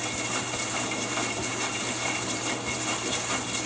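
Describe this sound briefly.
Water splashing and sloshing inside the drum of a Samsung WF45N5300AW front-load washer during a wash cycle, with a steady low hum underneath.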